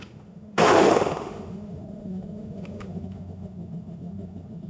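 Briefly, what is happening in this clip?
Four pistol shots.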